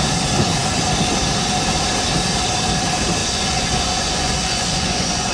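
A steam-hauled train of vintage coaches pulls slowly out of the platform. A loud, steady hiss of steam runs on without a break.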